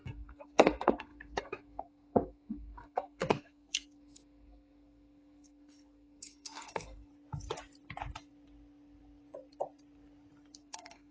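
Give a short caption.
Clear paint protection film being handled and squeegeed onto a wooden workbench top.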